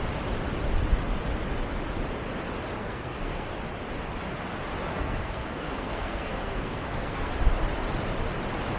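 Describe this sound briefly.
Steady rush of surf breaking on the beach, with wind buffeting the microphone in irregular low gusts.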